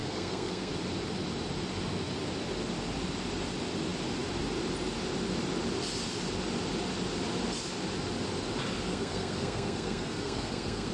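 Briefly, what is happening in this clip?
PP hollow corrugated sheet extrusion line running.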